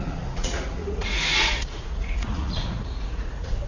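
Rustling, scraping and small clicks of electrical cable and plastic conduit being handled and fitted at a ceiling junction, with a longer rustle about a second in, over a low steady hum.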